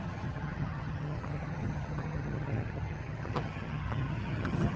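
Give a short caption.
Road traffic and wind on the microphone.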